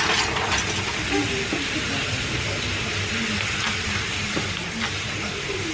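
Steady background hiss of room noise, with a few faint soft clicks and a faint voice low in the background.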